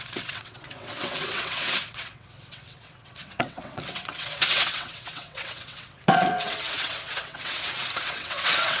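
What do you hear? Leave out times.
Aluminium foil crinkling and rustling as it is pressed and folded into a baking tray.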